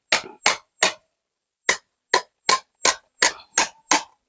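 Hammer tapping a small sheet-metal plate curled around a pipe, bending it into a round sleeve: a quick run of sharp, slightly ringing metal strikes, about three a second, with a short break about a second in.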